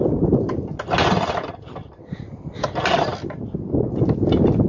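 1959 Nimbus inline-four motorcycle engine running unevenly at a low idle. It falters and nearly dies about two seconds in, then picks up again, with a few sharp mechanical clicks near the end.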